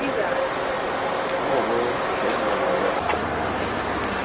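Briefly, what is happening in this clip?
Steady outdoor background noise with indistinct voices.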